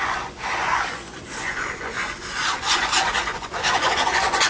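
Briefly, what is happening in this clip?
Foam ink blending tool rubbed back and forth along the edge of a patterned paper panel, inking it: bouts of quick, scratchy rasping strokes.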